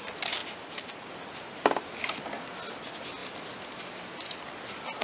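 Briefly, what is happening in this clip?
Fingers working a rubber grommet along a taped wiring harness.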